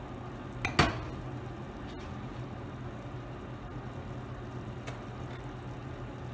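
A spoon scraping and knocking against a metal pan as chicken stew is stirred, with one louder clank about half a second in. Then a steady sizzling from the stew as it heats on high flame toward a simmer.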